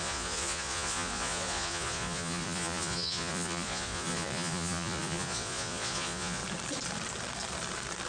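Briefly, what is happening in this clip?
Light rain falling: a steady hiss with many separate drips ticking.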